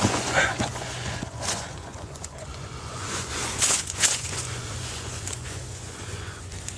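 Irregular rustling and crunching of dry, snow-dusted leaf litter and jacket fabric as tinder is handled and laid on the forest floor, with a few sharper crunches about halfway through.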